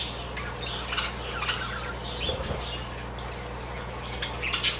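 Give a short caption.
Budgerigars chirping and squawking in short, scattered calls.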